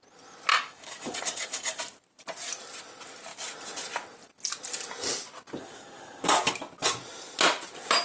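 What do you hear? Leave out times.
Plastic humidifier part being scrubbed with a sponge over a stainless-steel sink of water: soft scratchy rubbing and splashing.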